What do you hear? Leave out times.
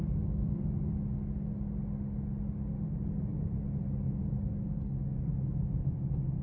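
A car driving along a country road, heard from inside the cabin: steady tyre and road rumble with a low engine hum.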